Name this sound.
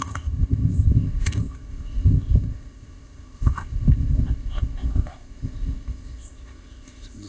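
camp stove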